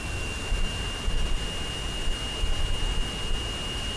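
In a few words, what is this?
background noise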